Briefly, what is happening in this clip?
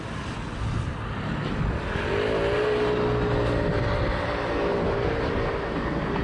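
Street traffic: cars passing one after another.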